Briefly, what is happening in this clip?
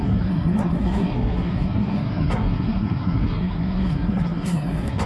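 Steady low electrical hum over background room noise, with a few faint clicks.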